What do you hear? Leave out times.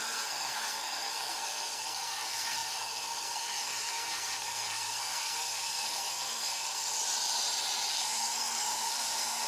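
Electric rotary tool with a small abrasive point grinding the port edges inside a two-stroke motorcycle cylinder bore, chamfering them after boring.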